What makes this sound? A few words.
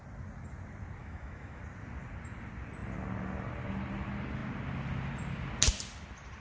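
air rifle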